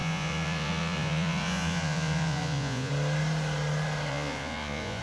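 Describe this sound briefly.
Lada Niva's four-cylinder engine revving hard and held at high revs under load as it climbs a snowy slope.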